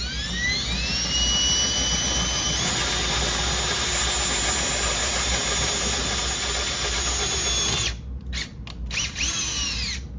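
Cordless drill running a 13/64-inch bit into sheet-metal car body, enlarging a hole ready for an M6 tap. The motor whine climbs as it speeds up, steps up again about two and a half seconds in and runs steady, then stops about seven and a half seconds in, followed by a few short bursts of the trigger.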